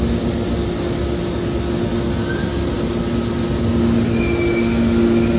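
Hydraulic power unit of a scrap metal baler running: a steady mechanical hum with a droning whine, with a few brief high squeaks in the second half.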